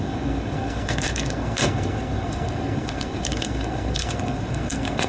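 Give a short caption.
Computer keyboard typing: sparse, irregular clicks and taps.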